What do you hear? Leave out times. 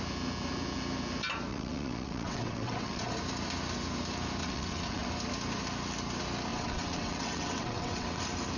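Electric arc welding inside steel square tubing.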